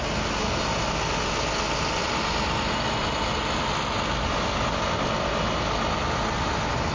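Steady city-street traffic noise, with vehicle engines running and idling.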